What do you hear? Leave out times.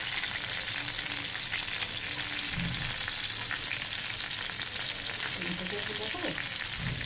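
Chicken drumsticks sizzling and crackling steadily in hot mustard oil in a frying pan, nearly cooked through.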